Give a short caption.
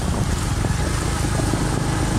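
Motorcycle engine running steadily while riding along.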